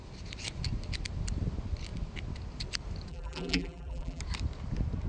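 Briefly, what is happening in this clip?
Clattering and knocking as the plastic top cover and wire fan guard of an outdoor AC condenser are lifted and handled.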